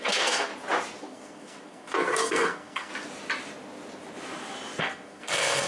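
Handling clatter of a food processor's stainless-steel bowl and its blade and a kitchen scale being moved about on a table: a string of separate knocks and bumps, the loudest about half a second in and again near the end.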